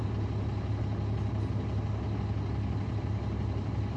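Caterpillar C13 ACERT diesel engine of a 2009 NABI 40-SFW transit bus running steadily, heard from on board as an even, low hum with no change in pitch.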